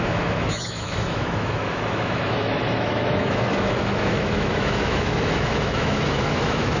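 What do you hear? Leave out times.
Fendt 936 tractor's diesel engine running steadily while it works with a Wienhoff tridem slurry tanker.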